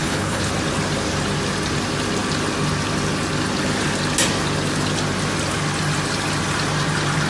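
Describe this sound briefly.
Steady trickling and splashing of water circulating in a marine reef aquarium, over a low steady hum.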